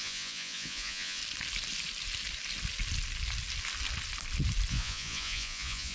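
Fish pieces frying in oil in a small pan over a wood fire: a steady sizzle, with one sharp click about four and a half seconds in.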